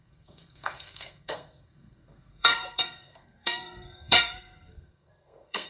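Dishes and kitchen utensils clattering: a series of sharp knocks and clinks, several of them ringing briefly.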